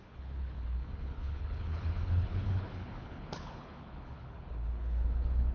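Tennis ball struck by a racket, two sharp hits about three seconds apart, the second one fainter, over a heavy low rumble.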